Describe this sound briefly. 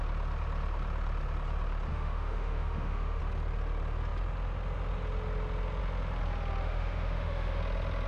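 A 1991 Ford 6410's 4.4-litre four-cylinder diesel engine running steadily under load as the tractor pulls a two-furrow reversible plough through the ground.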